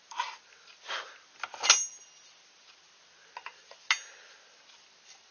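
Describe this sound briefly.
Small hand file rasping in short strokes along the edge of a knife handle scale and its glued-on liner.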